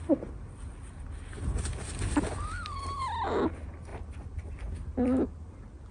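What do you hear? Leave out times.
Hens dust bathing: feathers rustling and dirt being flicked.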